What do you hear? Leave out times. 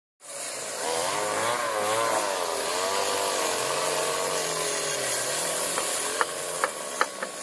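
Chainsaws running and cutting into wood for sculpture carving, their engine pitch rising and falling as the carvers rev them.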